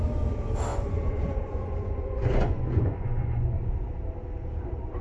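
Seibu 2000 series electric train running, heard aboard near its underfloor equipment: the motor and gear whine sinks in pitch and fades over a steady low rumble as the train slows. Two short hisses come about a second in and again about two and a half seconds in.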